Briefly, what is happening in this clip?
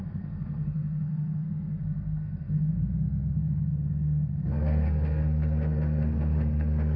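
Truck engine and rear-mounted Salt Dogg SHPE2000 V-box salt spreader running while the truck drives, spreading salt.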